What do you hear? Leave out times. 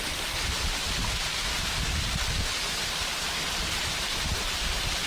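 A waterfall's water rushing steadily, an even wash of noise, with uneven low rumbling underneath.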